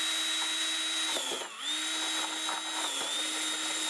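Cordless drill running a 2 1/8-inch hole saw slowly through the wall of a plastic barrel: a steady motor whine whose pitch dips briefly about one and a half seconds in and slightly again a little later. It is run slow because this hole saw's arbor does not lock and the saw spins on it if driven too fast.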